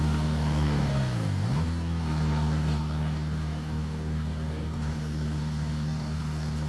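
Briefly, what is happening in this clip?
Heavy-equipment diesel engines running, loud and steady.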